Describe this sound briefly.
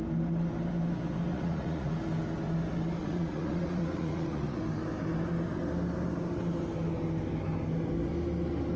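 Large mining excavator's diesel engine running steadily under load while digging, its drone sagging briefly in pitch a few times as the load comes on.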